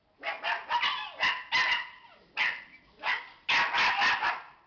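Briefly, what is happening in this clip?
Dog barking.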